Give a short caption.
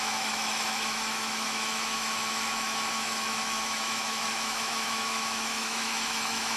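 Countertop electric blender running, blending milk and mango chunks into a milkshake.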